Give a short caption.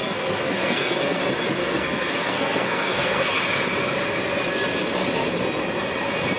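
Empty coal cars of a long freight train rolling past: steel wheels on the rails making a steady rumble and clatter, with faint high squealing tones over it.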